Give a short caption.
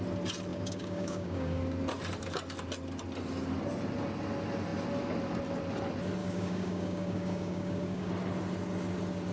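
LMD280 car dismantling machine running with a steady engine drone and a hydraulic whine that shifts in pitch as the claw works, tearing the wiring harness out of a scrapped car body.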